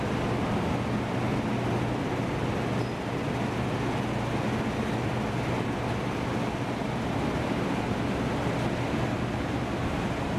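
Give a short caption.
Steady rushing air noise with a low hum underneath, typical of an electric shop fan running.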